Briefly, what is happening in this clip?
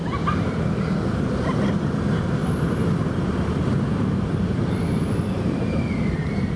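Steady road traffic noise.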